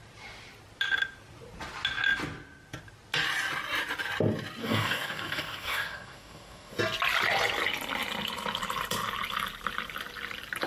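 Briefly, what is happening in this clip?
Scattered clinks and knocks from a stainless steel saucepan and kitchen things being handled.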